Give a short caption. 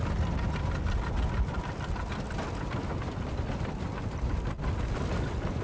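Ivel tractor's twin-cylinder petrol engine running with rapid, even firing beats as it pulls a binder cutting oats, with the binder's mechanism clattering along.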